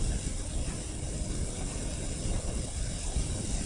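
Steady rushing background noise with an uneven low rumble, from the recording microphone with no one speaking.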